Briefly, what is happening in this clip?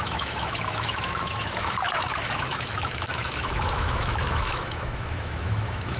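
Bath water trickling and splashing in a foam-filled tub.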